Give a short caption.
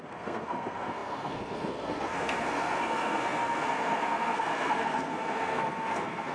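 Two CSX diesel locomotives running light past, engines and wheels on the rails, with a steady high whine through the sound.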